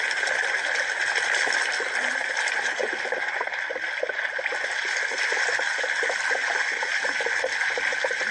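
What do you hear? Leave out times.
Water pouring in a steady stream onto a stone slab, splashing and gurgling.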